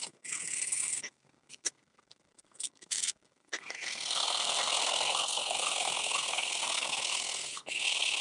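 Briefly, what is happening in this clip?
Marker pen scratching on paper in many short, quick strokes.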